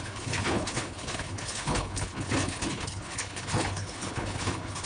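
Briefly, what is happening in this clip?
Press machinery running with a steady low hum under rapid, irregular metallic clicking and clattering of small pressed metal bulb-holder shells dropping down a chute into a steel bin.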